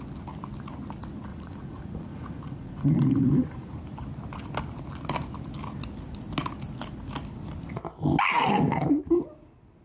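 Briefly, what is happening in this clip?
Shiba Inu crunching and chewing dry kibble from a bowl: scattered crisp crunches over a steady low hum.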